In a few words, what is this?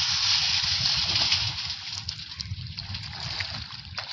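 water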